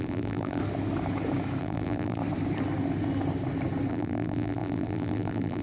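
A tati gare (palm-fruit and rice-flour batter fritter) deep-frying in hot oil: a steady sizzle and bubbling fizz with fine crackles, over a low steady hum.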